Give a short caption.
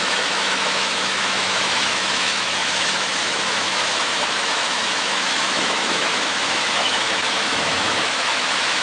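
Loram shoulder ballast cleaner working along the track shoulder: a steady, dense rushing noise of ballast stones being dug out and thrown by its digging wheels, along with the machinery, and a faint steady hum underneath.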